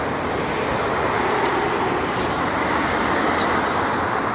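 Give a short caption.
Steady road traffic noise, swelling and fading slowly as vehicles pass.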